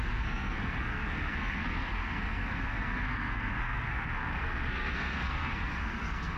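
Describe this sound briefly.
Road traffic passing a junction: engine rumble and tyre noise from passing vehicles.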